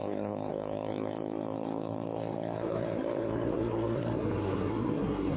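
Motorcycle engine running at high revs: a steady pitched note that drifts slightly lower and fades out near the end, over wind and tyre noise on a wet road.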